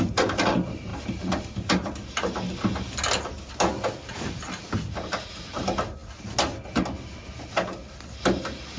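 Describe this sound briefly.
Irregular clicks, knocks and light clatter of hands working on a gas furnace's inducer motor mounting and wiring, over a low rumble of handling and fabric brushing close to the microphone.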